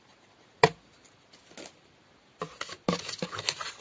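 Paper and cardboard packaging handled inside a cardboard shipping box: a single sharp tap about a second in, then from halfway on an irregular run of small rustles and clicks as items are moved about.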